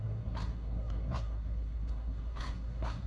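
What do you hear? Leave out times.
A long knife scraping along a bluefin tuna's backbone and rib bones in about six short strokes as the loin is cut away, over a steady low hum.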